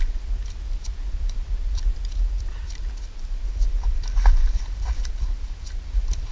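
Small fish flopping on the dry dirt and leaf litter of a bank, giving scattered faint ticks, slaps and rustles over a steady low rumble.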